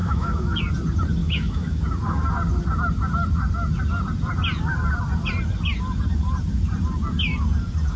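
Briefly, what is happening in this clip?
Waterfowl calling over and over, with about six short higher bird chirps scattered through, over a steady low rumble.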